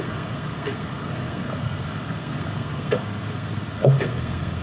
Taylor Creek Park, East York, ON, Canada - Sax with frogs
Went on a late-night walk up to the local creek with the intention of trying to play quiet saxophone sounds along with bullfrogs in a pond beside the recreational trail. Fortunately, I discovered a closer one than my intended destination which suited my purpose equally well. Since it was fairly near a main road bridge that spans the valley there is more traffic noise than I would've liked, but probably not much worse than my original site.
Toronto, Ontario, Canada, 11 July 2019